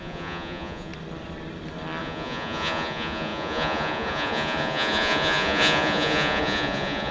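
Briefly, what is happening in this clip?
Formation of F-16 jet fighters flying low overhead.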